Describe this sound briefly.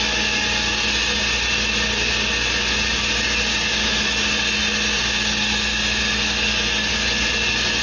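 Thermwood CNC router's spindle running steadily while its cutter mills a block, a constant machine whine and hiss with an even hum underneath.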